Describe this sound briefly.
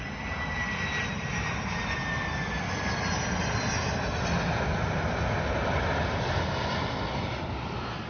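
Twin-engine jet airliner on landing approach with its gear down, passing low overhead.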